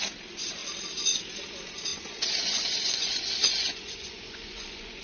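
Stick (arc) welding crackling and hissing as rebar is tack-welded into a small cage. It comes in several bursts with short breaks between them, and the loudest burst falls near the end.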